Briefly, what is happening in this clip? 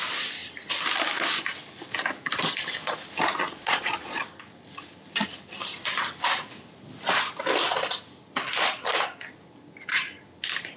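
Plastic food packaging crinkling and rustling in irregular bursts, with small clicks and knocks as it is handled.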